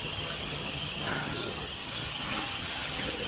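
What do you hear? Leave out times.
Pig-barn ambience: a steady high-pitched whine over a constant hiss.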